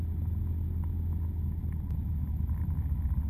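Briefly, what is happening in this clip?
A single-engine light aircraft's piston engine and propeller running steadily at low taxi power, a constant low drone heard inside the cabin.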